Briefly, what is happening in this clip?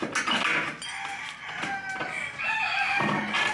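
Rooster crowing.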